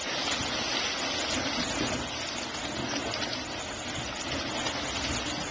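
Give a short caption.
Hot spring churning inside a steaming cave: a steady rush of splashing, sloshing water with a low rumble, swelling and easing a little.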